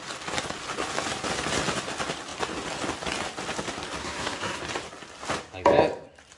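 Plastic zip-top bag being shaken hard, rustling and crinkling while the dried beef jerky pieces inside rattle and knock together, coating them in Cajun seasoning. A brief louder thump comes about five and a half seconds in, and it is quieter after that.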